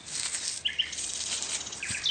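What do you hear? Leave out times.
Gloved hands rustling and scraping in dry soil and debris.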